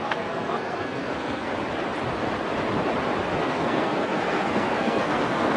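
Fast-flowing mountain stream tumbling over rocks, a steady rush of white water that grows gradually louder.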